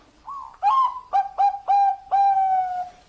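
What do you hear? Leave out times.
Bangkok zebra doves (perkutut) cooing in long, rapid runs of short repeated 'kok' notes. Several phrases are separated by brief pauses, and at times two pitches overlap.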